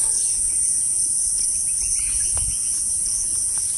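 Steady high-pitched insect chorus, with a few faint clicks and knocks.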